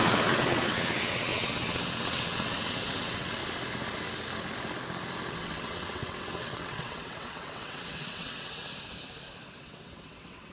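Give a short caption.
A heavy goods lorry driving past.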